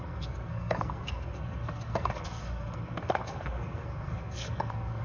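Tennis rally on a hard court: rackets striking the ball back and forth, sharp knocks about every second or so, mixed with ball bounces and players' footsteps.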